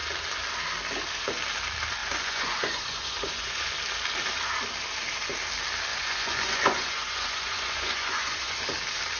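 Chilli chicken sizzling in a nonstick kadai while a spatula stirs and tosses it, with short scraping knocks of the spatula against the pan and one sharper clack about six and a half seconds in. The chicken is being fried briefly so the sauces coat it.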